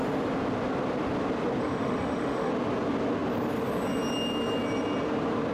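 E2 series Shinkansen standing at the platform, its onboard equipment running with a steady, even hum made of two low tones. A faint high tone sounds briefly about three and a half seconds in.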